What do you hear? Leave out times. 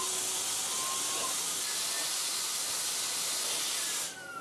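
Mazak Integrex i-100 multi-task CNC lathe cutting off a spinning steel workpiece under coolant: a steady loud hiss of coolant spray and cutting.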